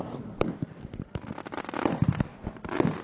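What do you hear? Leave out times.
Aerial fireworks going off.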